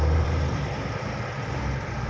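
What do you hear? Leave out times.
LiuGong B160C crawler bulldozer's diesel engine running steadily under load as it pushes earth and gravel.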